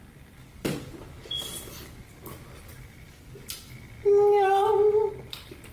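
A woman's high, drawn-out hum of enjoyment while eating, about a second long, a little past the middle. Before it come a few short clicks and smacking sounds of eating.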